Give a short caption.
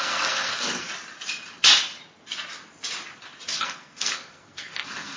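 Rustling and scraping, broken by many sharp knocks and clicks, irregular throughout.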